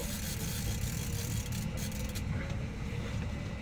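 Fishing boat's motor running steadily at trolling speed, a continuous low rumble. A hiss rides over it for the first two and a half seconds, then fades out.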